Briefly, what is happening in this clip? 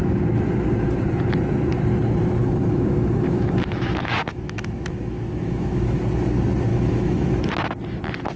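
Taiwan Railway R100-class diesel-electric locomotive R130 running while shunting: a steady low engine rumble with a constant hum.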